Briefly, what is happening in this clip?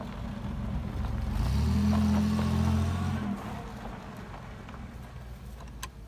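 AC 3000 ME's mid-mounted 3.0-litre Ford Essex V6 pulling away and accelerating, heard from inside the cabin.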